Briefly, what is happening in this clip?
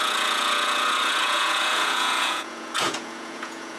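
Wood lathe running as a gouge cuts the spinning wood, a loud steady scraping hiss over the machine's hum.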